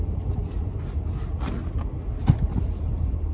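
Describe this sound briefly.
Rustling and rubbing of a blanket being folded and a paper towel wiping condensation off a car's side window, over a steady low rumble.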